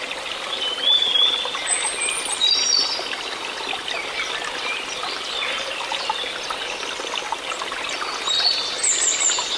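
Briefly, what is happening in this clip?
Steady rush of a waterfall pouring into a pool.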